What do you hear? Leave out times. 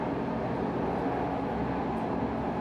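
SMRT C151 metro train running, heard from inside the carriage: a steady rumble of wheels and running gear.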